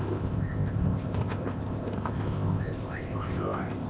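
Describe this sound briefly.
Outdoor ambience by a river: a steady low rumble with wind on the microphone, and faint voices of people talking in the background.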